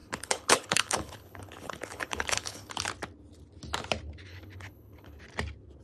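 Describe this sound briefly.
A small paper chocolate package being torn open and handled.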